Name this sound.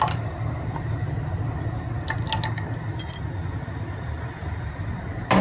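pouring liquid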